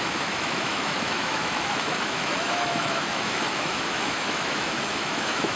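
Whitewater of a river standing wave rushing steadily: an even, loud noise of fast-flowing water churning over the wave.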